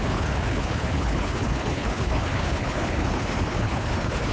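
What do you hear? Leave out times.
Fast, muddy stream in spate rushing and cascading over rock slabs and small drops: a steady, unbroken rush of water.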